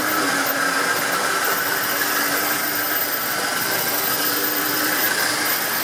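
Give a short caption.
Model railway train running round the layout.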